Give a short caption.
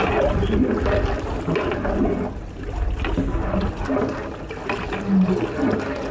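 Long metal ladle stirring watery broth in a large aluminium cooking pot: liquid sloshing and swirling.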